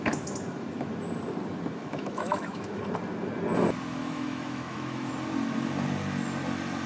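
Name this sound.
outboard motor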